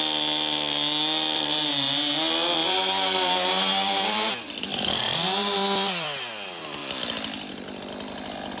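Stihl two-stroke chainsaw cutting into an ash log at full throttle for about five seconds. It briefly drops off, revs up and down once more, then winds down to idle.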